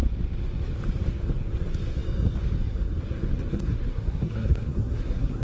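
Harley-Davidson touring motorcycle's V-twin engine running steadily while riding at road speed, mixed with wind noise on the helmet microphone.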